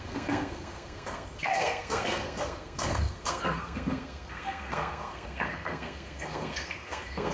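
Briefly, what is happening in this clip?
Water dripping and splashing lightly as it is flicked by hand onto a wet sheet of washi paper pulp, a run of small irregular drips and taps.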